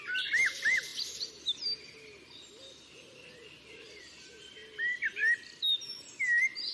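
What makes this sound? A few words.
songbird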